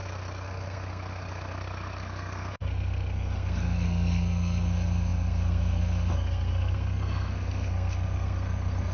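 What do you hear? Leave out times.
JCB 3DX backhoe loader's diesel engine running steadily at idle, a deep even hum.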